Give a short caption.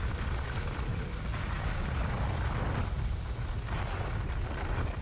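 Wind buffeting a GoPro action camera's microphone while skiing downhill, a steady rumbling rush, with the hiss and scrape of skis sliding on packed snow.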